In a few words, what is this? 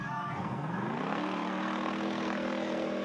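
truck engine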